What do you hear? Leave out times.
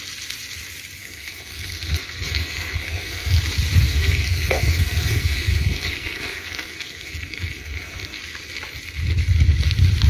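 Light rain hissing steadily.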